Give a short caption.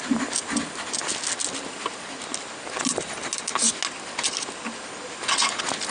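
Small metal screws clinking and rattling as they are picked from a pile on a wooden table and fitted into the Prusa i3 MK3's aluminium frame plates and extrusions.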